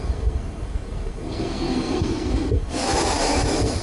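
A man breathing quietly in his sleep: a soft breath about one and a half seconds in, then a fuller, louder one near the end.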